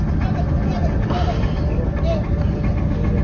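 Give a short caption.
Steady, loud low engine rumble of a ferry as it comes alongside the dock, with faint voices in the background.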